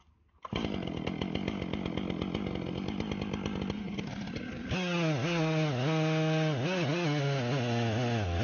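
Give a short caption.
Chainsaw on an Alaskan chainsaw mill.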